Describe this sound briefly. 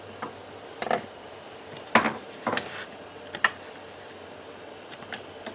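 Handling noise from a hand-held camera being moved at a window: a few scattered sharp clicks and knocks.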